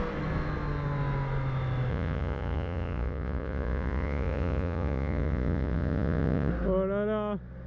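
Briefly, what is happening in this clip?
Triumph Street Triple 765 RS inline three-cylinder engine heard from on board, its pitch rising and falling again and again as the bike accelerates and slows through a run of bends.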